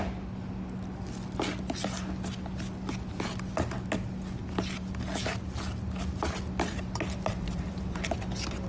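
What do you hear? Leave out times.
Metal spoon stirring dry muffin mix in a plastic mixing bowl: irregular scrapes and sharp clicks of the spoon against the bowl, over a steady low hum.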